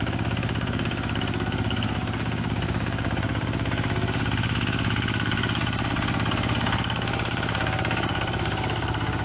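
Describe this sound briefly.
Kubota two-wheel walking tractor's single-cylinder diesel engine running steadily under load while pulling a disc plough through dry soil.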